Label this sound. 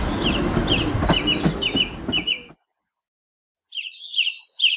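train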